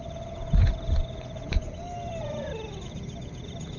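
A long, thin howl-like call holds one pitch, then wavers and slides downward about two seconds in, over a faint steady trill of night insects. A couple of low thumps and a click in the first two seconds.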